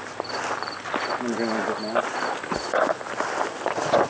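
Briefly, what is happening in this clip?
Footsteps walking through short grass.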